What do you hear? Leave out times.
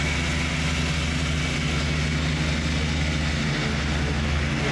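Small rear-engine riding lawn mower with its engine running at a steady speed as it drives across the lawn.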